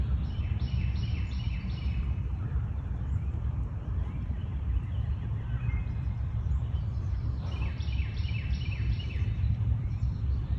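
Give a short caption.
Light rain beginning to fall on a creek, with a few single drops tapping sharply, over a steady low rumble.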